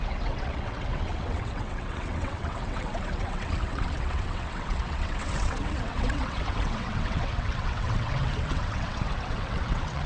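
A stream running steadily, a constant rush of flowing water.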